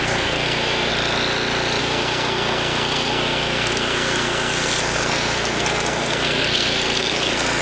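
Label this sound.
string trimmer mower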